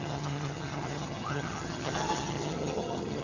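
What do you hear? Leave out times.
Indistinct voices talking in the background over a steady low hum.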